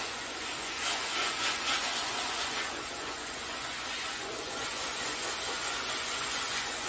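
High-velocity pet grooming dryer blowing a steady rush of air through a hose nozzle onto a wet dog's long coat. It gets louder and brighter for a couple of seconds about half a second in.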